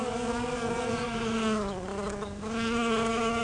Kirchmöser Ost - bees collecting from Rucola / rocket blossoms
Garden, Kirchmöser, rocket (Rucola) all over the ground, bees are collecting nectar from the blossoms
(Sony PCM D50)
Brandenburg, Deutschland